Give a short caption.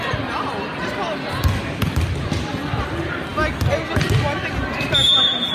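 A volleyball bouncing on a hardwood gym floor several times amid the chatter of players and spectators.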